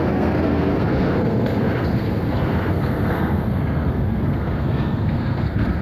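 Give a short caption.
GE U12 diesel-electric locomotive hauling a work train past: its diesel engine grows louder as it approaches, is loudest as it passes.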